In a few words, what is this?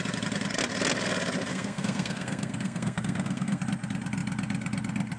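motorcycle engine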